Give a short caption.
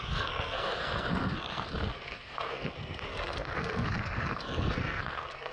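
Wind buffeting the microphone and tyre rumble from a Onewheel Pint electric board ridden over a dirt trail, with a rushing hiss that sweeps up and down in pitch.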